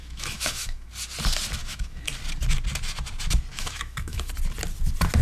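Cardstock pages and flaps of a handmade paper mini album being handled and turned: scattered light rustles and soft taps, with one louder knock near the end.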